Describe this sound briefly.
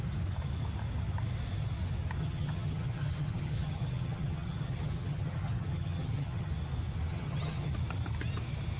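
Outdoor insect chorus: steady high chirring with small repeated chirps, over a constant low rumble.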